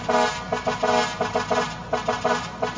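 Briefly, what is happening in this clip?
Hydraulic excavator's diesel engine running steadily while it loads soil into a dump truck.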